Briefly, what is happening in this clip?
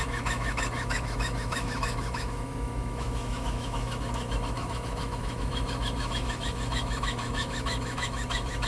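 Jeweler's saw cutting out a metal monogram pendant on a wooden bench pin: fast, steady rasping strokes of the fine blade.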